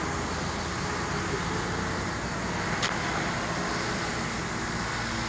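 Steady outdoor background noise with a faint low hum, broken by two sharp clicks, one about two and a half seconds in and one near the end.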